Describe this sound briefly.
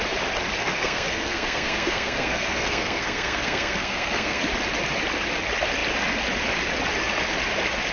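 Rain falling steadily on the open water of a flooded lake, an even, unbroken hiss.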